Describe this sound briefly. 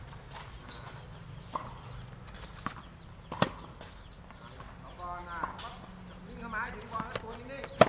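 Tennis balls struck with rackets in a rally on a hard court.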